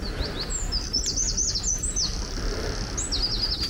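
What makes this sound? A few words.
songbird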